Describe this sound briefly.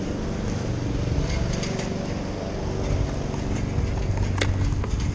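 Wind rushing over the microphone and bicycle tyres rolling on asphalt, a steady low rumble.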